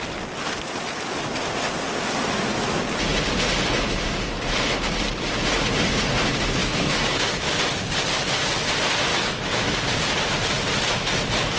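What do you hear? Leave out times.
Hurricane eyewall winds and heavy rain beating on a vehicle, heard from inside it.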